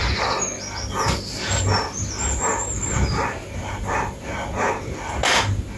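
Newfoundland dog panting in first-stage labour, soft quick breaths about three a second. Faint bird chirps in the first half, and a sharp click near the end.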